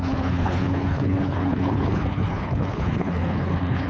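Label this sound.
engine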